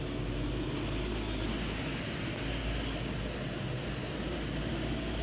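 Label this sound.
rumble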